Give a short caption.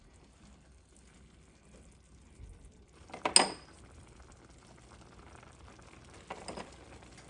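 Cooking in a pan: a few sharp knocks and clinks of utensils or cookware.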